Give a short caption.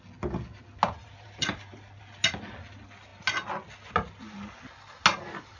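Spaghetti being tossed in a frying pan with a metal fork: a string of sharp, irregular clinks and scrapes of the fork against the pan, over a low steady hum.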